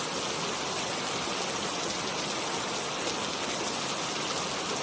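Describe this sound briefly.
Steady rain falling on tree leaves, an even, unbroken hiss.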